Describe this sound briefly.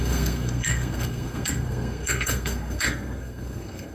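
Spanner clinking and clicking against the steel nuts and bolts that clamp an electric motor's flange to a gearbox, as they are tightened by hand: many sharp, irregular metal clicks.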